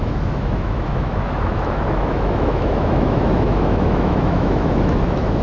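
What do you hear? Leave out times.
Wind on the microphone and choppy sea washing around a kayak, with surf breaking on a rocky shore.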